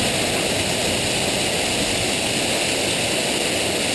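Heavy rain pouring down steadily in a thunderstorm.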